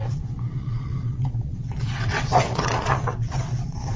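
Pages of a hardcover picture book being turned and handled: scattered paper clicks and a stretch of rustling about halfway through, over a steady low hum.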